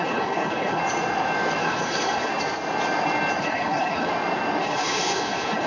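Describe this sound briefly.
A LYNX light-rail train running through a street grade crossing, its wheels rumbling past.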